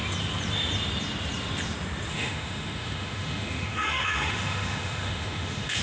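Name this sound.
goose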